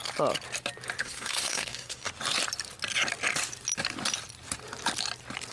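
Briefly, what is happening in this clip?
A hand digging tool scraping and raking through loose soil, with rapid, irregular clinks and crunches as it strikes buried glass and shards.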